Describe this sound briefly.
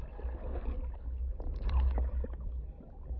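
Seawater sloshing and splashing around a cased GoPro as it is plunged into the surf.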